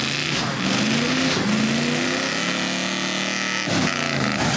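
Chevrolet square-body pickup's engine accelerating hard, its pitch rising in two climbs and then holding steady, with a brief break about four seconds in.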